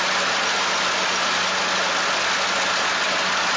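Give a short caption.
Kubota ARN460 combine harvester running under load as it cuts and threshes rice, its engine and threshing machinery giving a loud, dense, steady mechanical noise with a constant hum.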